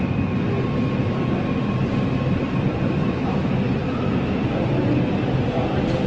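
Breda A650 subway car running through a tunnel, heard from inside the car: a steady rumble of wheels on rail with a faint steady whine above it.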